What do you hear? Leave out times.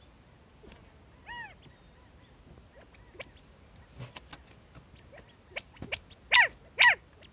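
Quail calling.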